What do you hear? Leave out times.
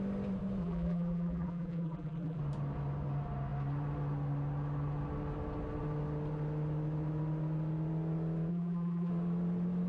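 Mini Cup race car's engine running hard at racing speed.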